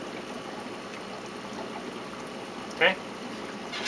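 Steady running and trickling water from the saltwater pond's circulation.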